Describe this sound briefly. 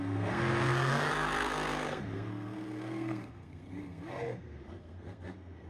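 Monster truck's supercharged V8 revving hard as it drives on arena dirt.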